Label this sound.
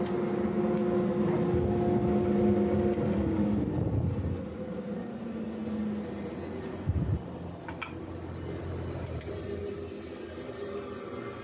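bandsaw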